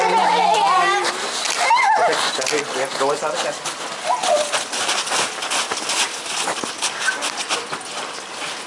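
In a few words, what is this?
voices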